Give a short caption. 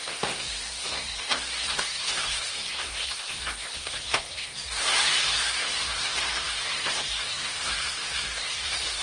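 Pieces of skin-on mutton snapper frying in very hot oil in a skillet.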